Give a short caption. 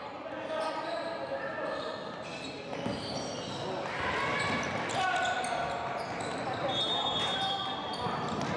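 Youth basketball game on a hardwood gym court: the ball bouncing, players' and spectators' voices calling out throughout, and a couple of short high squeaks, echoing in the large hall.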